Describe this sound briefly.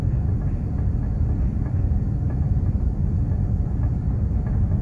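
Container ship under way at sea.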